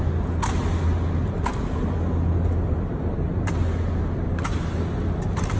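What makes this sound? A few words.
rifle drill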